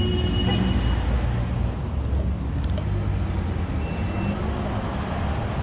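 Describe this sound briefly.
Kick scooter rolling over sidewalk paving stones with a steady low rumble, and city traffic passing alongside.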